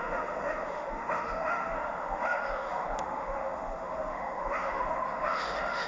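A pack of deer hounds baying on the track of a running doe, several dogs giving repeated, drawn-out calls over one another.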